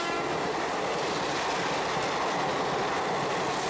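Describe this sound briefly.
A WAP4 electric locomotive hauling a passenger express approaches at speed with a rising rumble.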